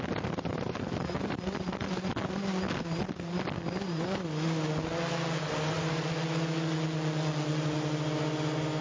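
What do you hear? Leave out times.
DJI Phantom quadcopter's motors and propellers droning at a steady pitch, with wind noise over the onboard microphone.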